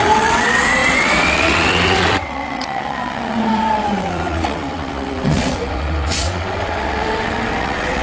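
McNeilus ZR side-loading garbage truck with a natural-gas engine: the engine revs with a steadily rising whine while the automated arm works, then the sound changes suddenly and the truck drives along, its engine pitch falling and then rising again. A brief knock about five seconds in.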